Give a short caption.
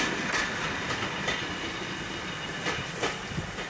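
Wheels of a passing train of coaches clicking over the rail joints.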